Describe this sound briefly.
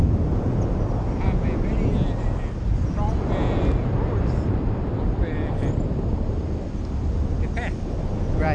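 Wind rushing over an action camera's microphone in flight under a tandem paraglider: a loud, steady low rumble, with indistinct voices now and then.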